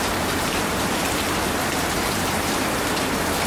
Halenfeld, Buchet, Deutschland - Regen auf das Vordach / Rain falling on the canopy
Ein starker Regen fällt aufs Vordach. Links läuft die Dachrinne über.
A heavy rain falling on the canopy. On the left the water runs over the gutter.